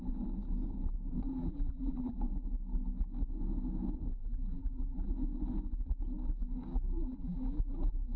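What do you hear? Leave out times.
Wind rumble on a handlebar-mounted camera's microphone and tyre noise from a bicycle riding over asphalt, with frequent small knocks and rattles from the bike as it rolls over the bumps.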